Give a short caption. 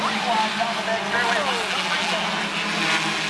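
Four-cylinder stock cars racing on an oval short track, several engines running at once, their pitch rising and falling as the cars pass.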